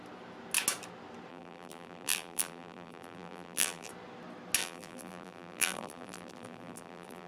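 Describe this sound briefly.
Tin snips cutting through a plastic egg-crate lighting panel, each cut through a rib giving a sharp snap. A few scattered snaps come first.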